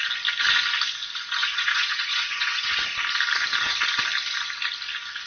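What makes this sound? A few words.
plastic bag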